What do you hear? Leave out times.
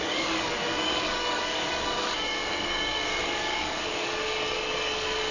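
Hand-held hydraulic stone profiling machine (Oma System Auctor CP99) with a diamond profile wheel.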